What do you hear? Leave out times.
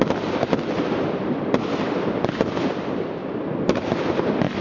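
Aerial fireworks display: a dense, continuous barrage of launches and shell bursts, with many sharp bangs in quick succession over a steady rushing noise.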